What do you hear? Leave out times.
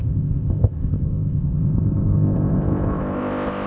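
Exhaust of a 2006 Subaru Impreza WRX STi's turbocharged flat-four, running through an Invidia downpipe and Greddy EVO2 exhaust and heard right at the tailpipe while driving. The revs climb and drop over and over.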